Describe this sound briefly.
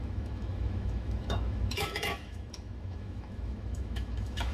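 Metal slotted spatula scraping and clanking against a cast-iron skillet while stirring ground beef simmering in taco-seasoning liquid. A few sharp clanks stand out.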